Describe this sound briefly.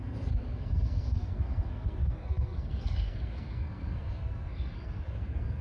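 Outdoor background noise: an uneven low rumble, with a few faint bird chirps now and then.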